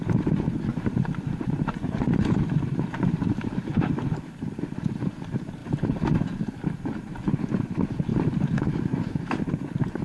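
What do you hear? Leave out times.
Mountain bike running down a rough enduro trail: continuous clattering and knocking of the tyres and frame over rocks and roots, with louder jolts now and then.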